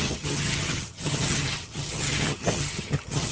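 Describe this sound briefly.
A fuzzy mitt rubbing and brushing directly over the microphone: uneven scratchy rustling swells.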